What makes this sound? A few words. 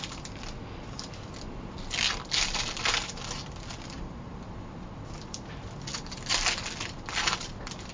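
card pack wrapper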